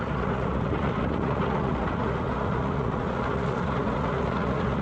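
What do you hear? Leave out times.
Large car ferry's machinery running with a steady low rumble as it manoeuvres alongside its berth.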